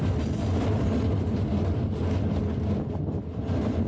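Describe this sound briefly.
Electric streetcar running along its track, heard from the open side window: a steady low rumble with rapid light clicking from the wheels on the rails.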